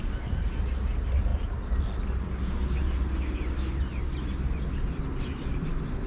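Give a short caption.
Many small birds chirping in quick, short calls, over a steady low rumble.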